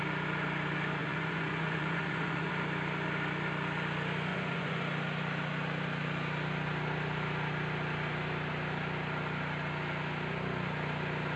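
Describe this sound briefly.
KD 500 WG portable mini rice mill running steadily while milling paddy: a constant low machine hum with a dense, even rushing noise of grain passing through the huller and polisher.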